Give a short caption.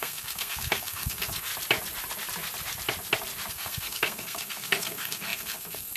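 Water sloshing and splashing inside a plastic 2-liter soda bottle being shaken hard on a CO2 line, a rapid patter of small splashes with a few sharper knocks. The shaking speeds up how fast the water absorbs the carbon dioxide.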